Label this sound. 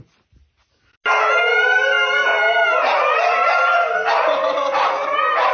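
dog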